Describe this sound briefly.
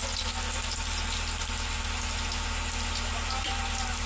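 Minced garlic sizzling in hot oil in a wok, a steady frying hiss dotted with small crackles as it is stirred with a metal spatula. A constant low hum runs underneath.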